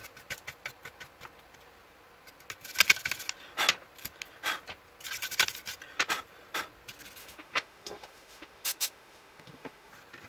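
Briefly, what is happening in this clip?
Hands handling the plastic and metal base chassis of a disassembled Dell Inspiron N4030 laptop.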